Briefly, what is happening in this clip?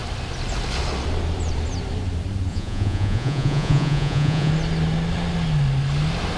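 A motor engine running steadily out of sight.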